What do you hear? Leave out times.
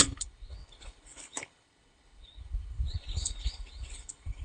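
Steel tape measure being worked along a peeled log.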